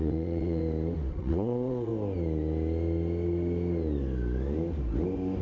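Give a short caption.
Kawasaki Z900's inline-four engine running as the bike is ridden.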